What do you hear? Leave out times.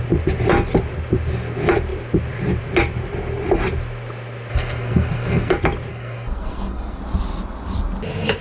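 Kitchen preparation sounds: a cardboard box of pancake mix being handled, milk poured into a glass beaker, and a kitchen knife cutting through a kabocha squash onto a wooden cutting board. Clicks and knocks of utensils and containers run throughout.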